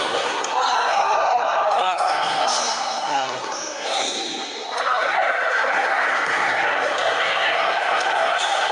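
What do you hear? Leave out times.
Indoor basketball game in play in a large, echoing gym hall: a ball dribbling, sneakers squeaking on the court floor, and players calling out.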